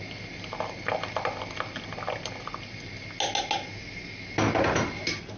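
A plastic strainer handled over a funnel and glass jar while a boiled remedy is strained: scattered light clicks and taps, a quick run of sharp clicks about three seconds in, and a short louder rustle about four and a half seconds in.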